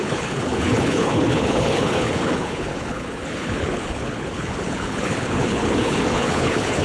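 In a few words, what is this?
ocean waves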